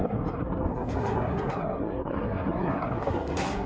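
Wind blowing across the microphone: a loud, steady low rumble of wind noise.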